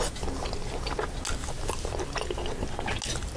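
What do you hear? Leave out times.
Close-up chewing of mouthfuls of rice and meat curry eaten by hand, with wet lip-smacks, mouth clicks and occasional crunches.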